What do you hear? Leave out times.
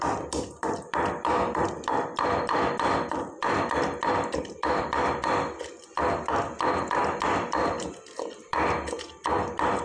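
Pestle pounding grilled eggplant, chili and herbs in a mortar: quick, regular strokes with a few short pauses, mashing the paste for Thai eggplant soup.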